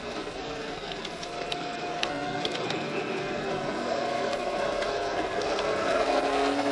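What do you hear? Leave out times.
C5 Corvette Z06's LS6 V8 engine heard from inside the cabin at speed, its pitch climbing under acceleration several times and dropping back in between, over steady tyre and wind noise.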